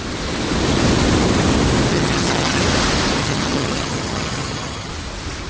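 Road and wind noise heard from inside a moving vehicle: a steady rushing hiss that swells about half a second in, holds for a few seconds, then eases off.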